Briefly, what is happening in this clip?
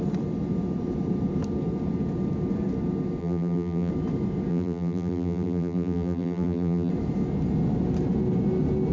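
Airbus A319-131's IAE V2500 engines spooling up to takeoff thrust, heard from inside the cabin over the wing.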